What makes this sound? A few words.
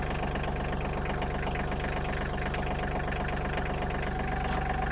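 tractor engine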